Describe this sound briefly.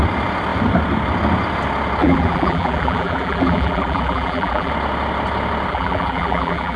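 Automated side-loader recycling truck with its engine running steadily, as its hydraulic arm grips a wheeled plastic recycling cart, lifts and tips it into the hopper, and sets it back down.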